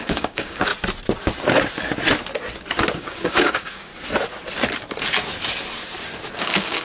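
A cardboard box being opened by hand: flaps pulled up and folded back, with irregular scrapes, taps and clicks, and plastic bags of kit parts crinkling near the end.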